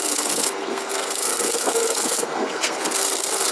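Emery paper rubbed by hand over the metal mating surface where a brake rotor seats against the hub, cleaning off rust and dirt. Several long back-and-forth strokes of about a second each, with short pauses between them.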